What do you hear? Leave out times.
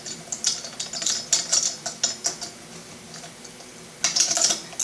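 Steering-wheel puller bolts being run down into the tapped puller holes of a Briggs & Stratton engine's flywheel.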